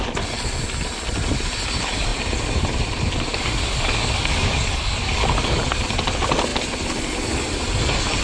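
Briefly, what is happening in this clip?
Mountain bike descending a gravel trail: wind buffeting the microphone and tyres rumbling over the ground, with the rear hub's freewheel ratcheting as the rider coasts.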